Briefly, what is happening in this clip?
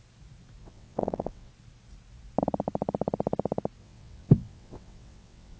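Croaker drumming: several short trains of rapid pulses, the croaking it makes with its swim bladder.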